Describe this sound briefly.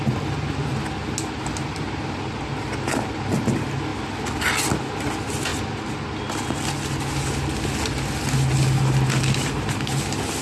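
Cardboard shipping carton and packing paper being handled and pulled apart, with scattered clicks and rustles.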